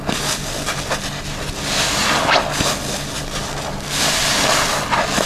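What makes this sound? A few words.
sponge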